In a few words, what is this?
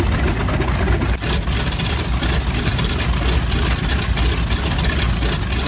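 aircraft engine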